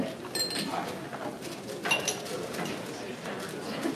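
Low crowd chatter in a busy bar, with two short clinks of dishes, about half a second in and again about two seconds in.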